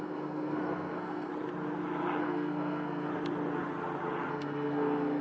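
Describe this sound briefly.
Small two-bladed helicopter flying overhead: a steady drone of engine and rotor that grows louder as it comes closer.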